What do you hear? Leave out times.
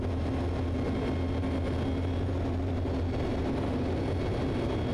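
KT-1B Woongbi trainer's single turboprop engine and propeller heard from inside the cockpit in flight: a loud, steady drone, with faint high whistling tones that come and go.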